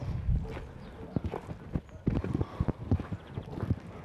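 Footsteps on a path of dry leaves and frozen ground dusted with graupel: a run of short, irregular crackling steps, closest together in the middle.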